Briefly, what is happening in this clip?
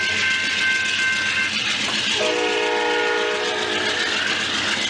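A freight train of autorack cars rolling past over the rails.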